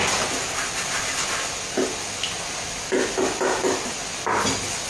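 Strips of frappe dough frying in oil in a frying pan, giving a faint steady sizzle. Over it come a few sharp clicks and knocks: one at the start, one about two seconds in, and a quick run of four or five a little after the middle.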